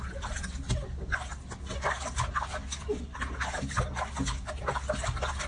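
Hands washing a wet baby macaque in a sink: irregular splashing and rubbing of wet fur, a scatter of short wet clicks over a steady low hum.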